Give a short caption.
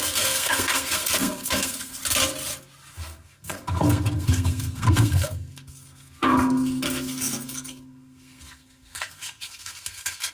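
Dry bark, wood shavings and kindling sticks rustle and crackle as they are piled on the grate inside a steel wood stove's firebox.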